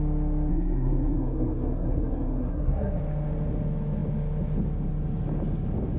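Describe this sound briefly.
Diesel engine of a 2001 Freightliner FL80 rear-loader garbage truck idling steadily, a constant hum.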